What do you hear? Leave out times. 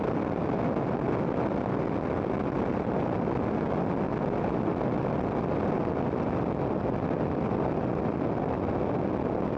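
Quest Kodiak's single turboprop engine and propeller running steadily in level flight, with wind rushing over the microphone.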